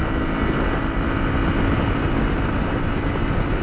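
Moto Guzzi V7 III's air-cooled V-twin running flat out near its top speed of about 190 km/h, a steady engine drone under heavy wind rush.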